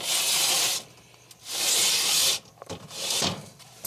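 A person shifting on a fabric dog bed in a cramped enclosure: clothing and bedding rustle twice, each time for under a second, followed by a couple of light clicks.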